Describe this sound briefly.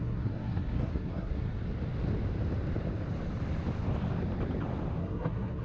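Wind buffeting the microphone of a camera mounted on a moving road bike.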